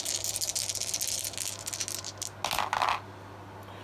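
A handful of small plastic six-sided dice rattling in a cupped hand for about two and a half seconds, then thrown and clattering briefly onto the gaming board.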